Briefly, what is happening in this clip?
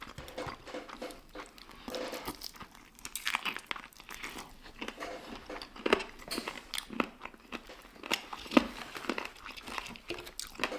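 Crispy fried chicken breading being pulled apart, bitten and chewed close up: irregular crunches and crackles.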